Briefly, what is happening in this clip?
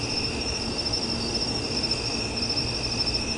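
Night insects, crickets, chirping steadily in a continuous chorus.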